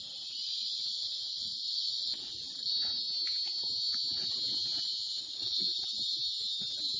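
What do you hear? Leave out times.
Chorus of forest insects.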